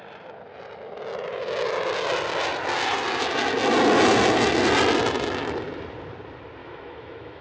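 F-16 Fighting Falcon's Pratt & Whitney F100 turbofan running in afterburner as the jet passes. The rush builds to its loudest about four seconds in, with a rippling, phasing quality, then eases off.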